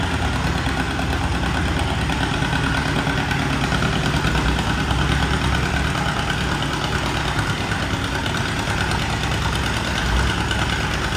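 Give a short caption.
Antique John Deere two-cylinder tractor engine running hard under load as it drags a weight-transfer sled in a pull.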